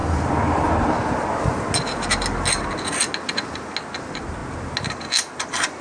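Irregular metallic clicks and light taps of hand and tool on metal while a new water pump is fitted to a Corsa 1.2 16v engine, with the sharpest tap about five seconds in. A low hum stops about two and a half seconds in.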